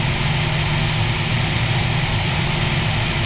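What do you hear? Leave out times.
Single-engine Cessna 172's piston engine and propeller droning steadily in cruise flight, mixed with an even rush of wind over the airframe.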